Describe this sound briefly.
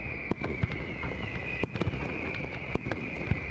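Fireworks display.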